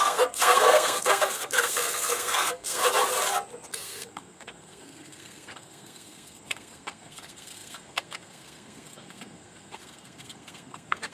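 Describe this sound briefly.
Hand brush scrubbing a metal bumper reinforcement bar on wet concrete: two long bouts of rapid rubbing strokes.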